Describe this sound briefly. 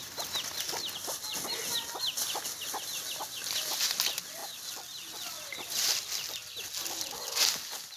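Chicks peeping over and over in short, high chirps.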